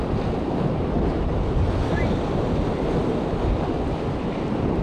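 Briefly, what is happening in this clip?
Sea surf washing steadily against a rocky shore, with wind buffeting the microphone.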